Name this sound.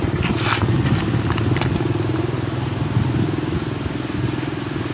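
vehicle engine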